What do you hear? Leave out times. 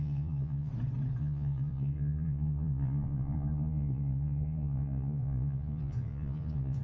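Fishing boat's engine running steadily under way, a constant low hum.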